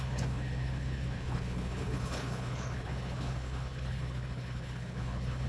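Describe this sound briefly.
Diesel engine of a small crawler bulldozer running steadily with a low, even drone while it pushes soil.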